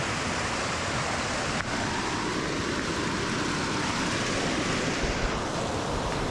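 Steady rushing wind noise over the microphone of a gravel bike rider on the move, with tyre noise from the dirt trail underneath.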